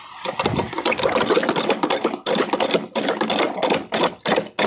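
Cast-iron pitcher pump being worked by hand: the handle and its linkage clank quickly and sharply, about four or five knocks a second, starting about half a second in.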